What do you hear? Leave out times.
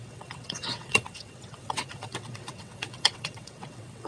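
Close-up mukbang eating sounds: chopsticks and a spoon clicking and clinking irregularly against a ceramic bowl and a pan, with soft chewing of rice porridge.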